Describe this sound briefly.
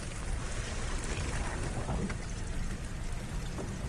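Wind buffeting the microphone and sea washing around a small open boat. Scattered knocks and splashes come as a lobster pot is hauled up over the side.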